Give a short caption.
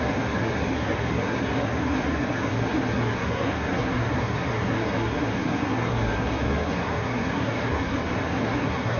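Bandit 2090 drum wood chipper running at full speed, a loud steady engine-and-drum drone.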